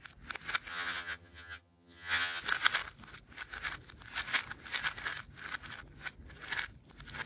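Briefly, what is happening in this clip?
Plastic 3x3 speed cube being turned fast, its layers clicking and rasping in quick bursts with short pauses.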